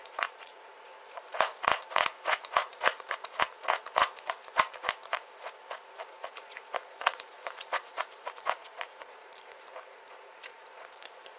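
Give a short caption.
Dry white clay bar crunched and chewed close to the microphone.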